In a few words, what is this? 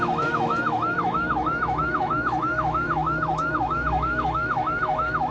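siren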